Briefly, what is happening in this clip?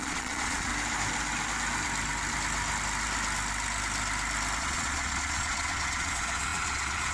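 International Harvester TD-18 crawler's six-cylinder diesel engine running steadily at low speed as the crawler drives.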